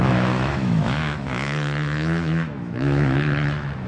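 Motocross bike engines revving on the track, the pitch falling and rising with the throttle. Near three seconds the engine note drops off briefly, then climbs again.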